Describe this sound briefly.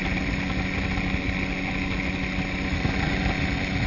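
Gyrocopter engine and propeller running steadily in flight: a constant drone with a steady rushing noise beneath it.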